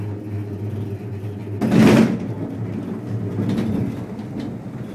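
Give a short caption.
Poma eight-seat gondola lift station running: the drive machinery keeps up a steady hum while the cabins move through the station.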